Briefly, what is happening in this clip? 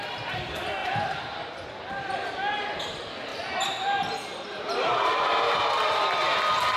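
Live basketball game sound in a gym.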